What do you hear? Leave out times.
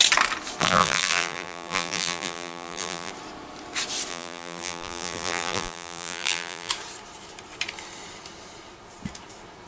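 Scissors snipping through aluminium wire mesh in irregular sharp cuts, with the mesh rustling and scraping as it is handled.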